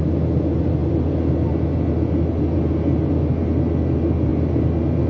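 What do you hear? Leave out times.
Cabin noise of a Boeing 737-800 in flight, heard from a seat over the wing: the steady low rumble of its CFM56-7B turbofan engines, with a few steady hums in it.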